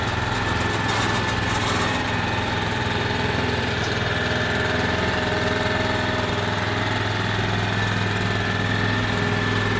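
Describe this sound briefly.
Engine of a heavy road transporter running steadily as it moves at a crawl: a low, even drone with a faint steady high whine over it. A single sharp click comes late on.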